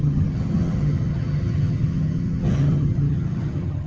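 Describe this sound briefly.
Kawasaki Brute Force 750 ATV's V-twin engine under load, its pitch rising and falling over and over as the throttle is opened and eased.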